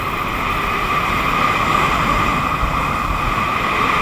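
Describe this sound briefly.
Steady rush of wind and skis sliding and scraping over groomed snow during a fast downhill ski run, picked up by a camera worn by the skier.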